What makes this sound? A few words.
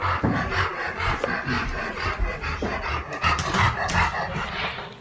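dog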